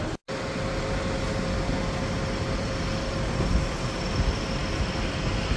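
Steady rumbling running noise of a vehicle in motion, with a faint steady hum; under half a second in it cuts out to silence for a moment.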